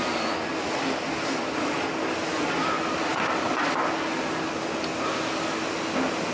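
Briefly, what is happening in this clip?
A steady mechanical hum.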